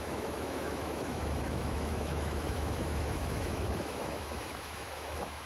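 Steady rush of water and wind from a passenger boat underway on a lake, over a low engine rumble that eases a little past halfway.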